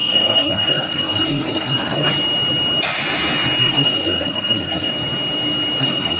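A steel-bar induction heat treatment line running: a steady high-pitched whine over a low hum and general machine noise. Short bursts of hiss come about a third of the way in and again near the end.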